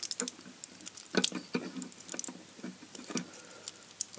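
Fingers handling a plastic LED lamp and its small Kapton-taped driver circuit board: faint scattered clicks, taps and scratches, with a louder cluster about one and a half seconds in and more near the end.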